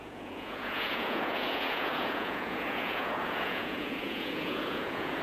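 Jet noise from a Hawker Siddeley Harrier's Pegasus turbofan, a steady rushing sound that swells about a second in and then holds.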